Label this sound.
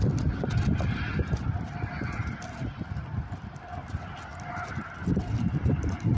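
wind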